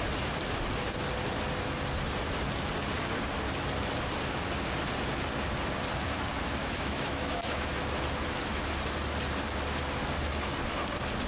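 Steady rain falling on the ground, an even hiss, with one sharp tick about seven and a half seconds in.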